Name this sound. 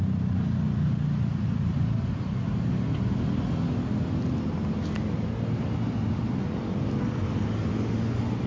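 car engine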